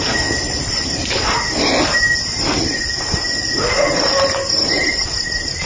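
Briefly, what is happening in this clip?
Footsteps swishing and crunching through tall grass at a walking pace, over a steady chorus of night crickets.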